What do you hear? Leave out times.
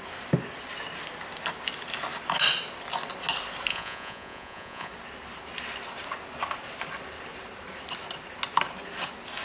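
Scattered light clicks and taps of a metal buckle being handled.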